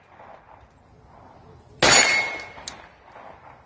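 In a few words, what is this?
pistol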